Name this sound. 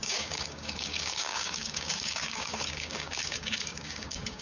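card pack wrapper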